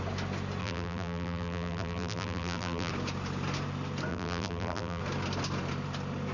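Vermeer mini skid steer's engine running steadily while the machine carries a bundle of crushed sheet metal in its bucket, with scattered clanks and crunches from the metal over the engine.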